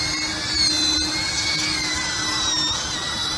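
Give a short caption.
Small electric drive motor and gearbox of an RC tandem road roller whining as it drives, the pitch wavering up and down with its speed.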